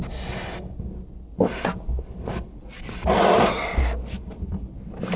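A person's breathing close to the microphone, with one noisy breath about three and a half seconds in and faint handling noises around it.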